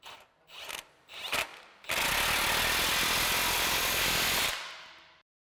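Cordless impact wrench on a nut on a planter row-unit bracket: a few short rattling blips, then one steady run of about three seconds that tails off near the end.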